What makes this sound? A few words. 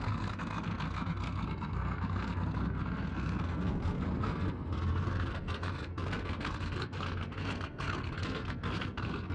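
aircraft engine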